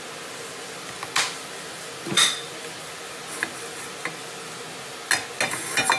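Kitchenware being handled while oil goes into a nonstick frying pan: a sharp knock, then a ringing clink about two and a half seconds in, a couple of light ticks, and a quick run of clicks and clinks near the end.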